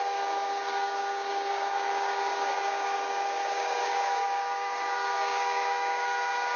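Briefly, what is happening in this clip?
Fire-fighting equipment working on a large building fire: a steady loud hiss with several constant whistling, whining tones over it, unchanging throughout.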